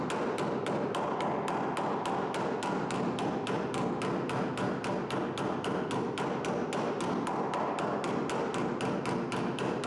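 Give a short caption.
Steel body hammer striking a sheet-steel patch panel in rapid, even light blows, working a bowl shape into it to match the rear window frame contour.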